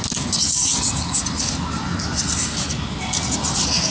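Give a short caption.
Small folded paper units of a 3D origami model rustling and crackling faintly and irregularly as fingers press and slot them together.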